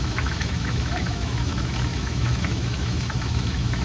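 Chicken wings frying in oil in a skillet: a steady sizzle dotted with small crackles and pops.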